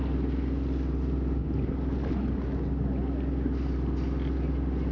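Motorboat engine running at a steady pitch: a low, even drone that holds throughout.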